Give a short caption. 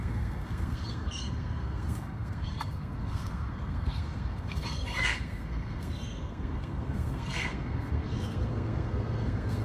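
Birds chirping and calling now and then over a steady low rumble.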